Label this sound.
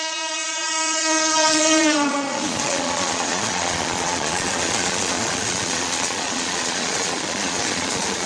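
passing train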